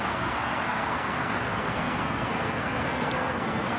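2014 Yamaha YZF-R1's 1000cc crossplane-crank inline-four idling steadily through aftermarket Toce slip-on exhausts.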